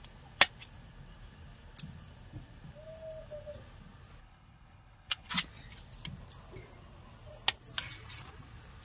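Small knife clicking against a stainless-steel plate while soft, peeled, boiled taro corms (arbi) are sliced on it: irregular sharp clinks, several in quick succession toward the end.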